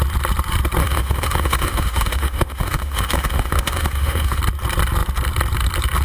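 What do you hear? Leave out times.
Mountain bike rattling and clattering over a rocky dirt trail, heard from a camera mounted on the bike, with a steady low rumble of wind buffeting the microphone. Small knocks come thick and fast throughout.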